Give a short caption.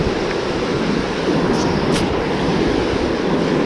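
Ocean surf breaking and washing up a sandy beach, a steady rushing mixed with wind buffeting the microphone.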